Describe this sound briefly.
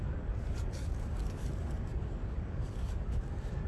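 Steady wind rumbling on the microphone, with a few faint crackles from paper burning as it is held to light charcoal on a grill.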